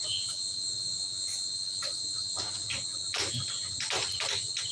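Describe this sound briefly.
Steady, high-pitched chorus of night insects trilling without a break.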